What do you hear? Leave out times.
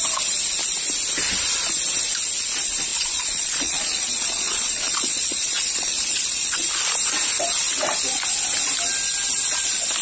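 Eating sounds: a man chewing and tearing meat off a cooked pig trotter, with scattered wet smacks and clicks of the mouth. Behind them a steady high-pitched hiss runs throughout and is the loudest sound.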